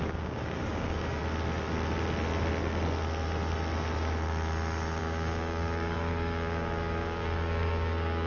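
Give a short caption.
Paramotor engine and propeller running steadily in flight.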